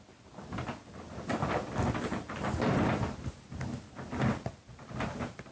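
Paper gift bags rustling and crinkling as items are pulled out and handled, with uneven bursts that are loudest about three seconds in.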